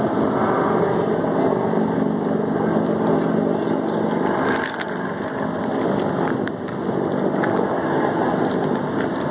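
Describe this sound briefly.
Boeing 747 Shuttle Carrier Aircraft's four jet engines running on landing approach: a steady rushing engine noise with faint low hums, holding an even level.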